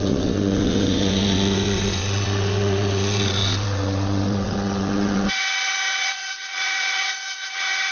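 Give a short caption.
Radial arm crosscut saw with a 30-degree cutter running and cutting sawtooth grooves across oak, its motor a steady hum.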